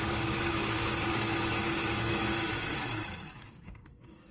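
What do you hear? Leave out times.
Electric stand mixer's motor running steadily as its dough hook mixes flour, yeast and water in the bowl.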